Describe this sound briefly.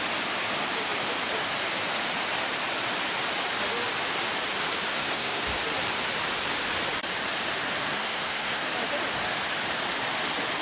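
Waterfall rushing: a loud, steady wash of falling water crashing onto rock, unbroken throughout.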